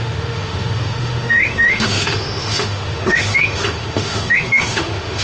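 Wooden spatula stirring and scraping vermicelli and grated coconut roasting in ghee in a non-stick kadhai. Three pairs of short, high, rising chirps come about a second apart over a steady low hum.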